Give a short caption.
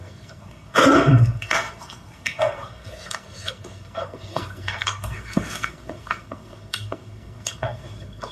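Eating at a saucepan: a spoon and fork clicking and scraping against the pot, with chewing and mouth noises.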